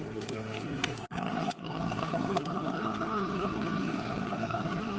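Nissan R32 Skyline's engine idling steadily. About a second in there is a brief dropout, and the idle then carries on, heard from behind the car at the exhaust.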